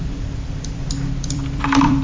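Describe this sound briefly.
Scattered computer mouse and keyboard clicks.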